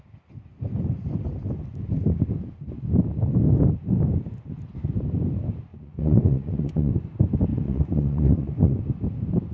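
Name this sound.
wind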